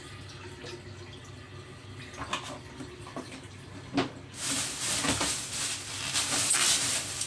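Thin plastic bag rustling and crinkling loudly for about three seconds, starting about halfway through, as it is opened and clothes are pulled out of it; before that only a few faint clicks.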